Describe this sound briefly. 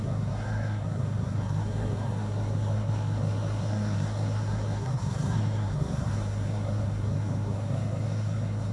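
Mustang 921 skid steer loader's engine running steadily as the machine drives and turns, with a higher whine above it that wavers up and down in pitch and a few brief dips in the engine note.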